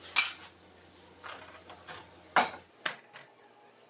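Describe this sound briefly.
A few sharp separate clinks and knocks of kitchen dishes and utensils being handled at the stove.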